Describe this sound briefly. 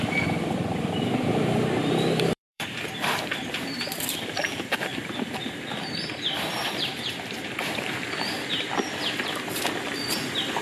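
Outdoor ambience.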